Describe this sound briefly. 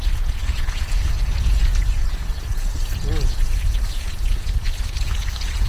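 Water from a garden hose's watering wand pouring and splashing onto the soil around young vegetable plants.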